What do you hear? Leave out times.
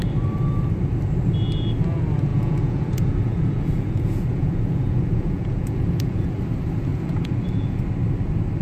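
Steady engine and road rumble inside a moving Suzuki hatchback's cabin.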